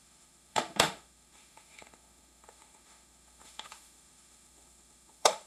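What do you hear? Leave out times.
Plastic Stampin' Pad ink pad cases being handled on the craft desk: a few scattered light clicks and taps.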